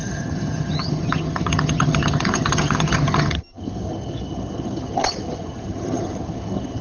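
Scattered clapping from golf spectators over a low crowd murmur. A cut follows, then a single sharp crack of a driver striking a golf ball off the tee about five seconds in, over quiet outdoor ambience with a faint steady high tone.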